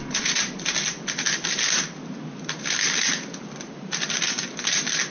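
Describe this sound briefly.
A Thunderclap v3 M magnetic 3x3 speedcube being turned fast.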